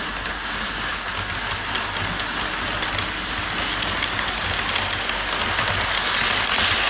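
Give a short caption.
HO-scale model trains running on Kato Unitrack: a steady rattling hiss of wheels rolling on the rails.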